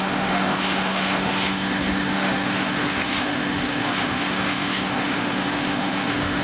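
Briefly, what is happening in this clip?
Pressure washer running: the pump motor gives a steady hum while the water jet hisses and spatters against the brake disc, hub and engine-bay metal.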